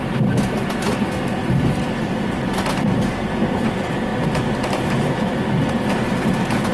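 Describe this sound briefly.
Tram running along its track, heard from inside the passenger car.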